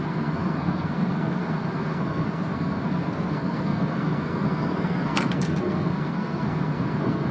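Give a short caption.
Tugboat's diesel engines and deck machinery running with a steady, loud rumble and hum, mixed with rushing water from the wake.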